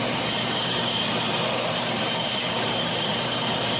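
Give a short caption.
Metal lathe running steadily, spinning a Delco 37MT starter armature, with a steady hum under the hiss of a flat file held against the turning copper commutator. The file is dressing the commutator surface instead of turning it with a cutting tool.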